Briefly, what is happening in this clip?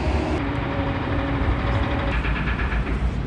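Steady low mechanical rumble with a few faint steady hums.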